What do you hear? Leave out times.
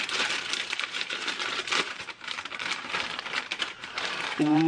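A foil Takis chip bag crinkling and crackling as it is torn and pulled open.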